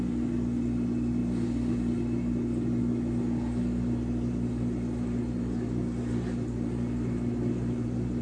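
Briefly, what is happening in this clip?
Steady low mechanical hum of a reef aquarium's running equipment, with a faint even flutter under the drone.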